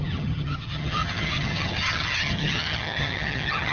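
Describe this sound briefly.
Radio-controlled cars driving fast on asphalt: their motors whine, rising and falling in pitch with the throttle, over tyre noise on the tarmac.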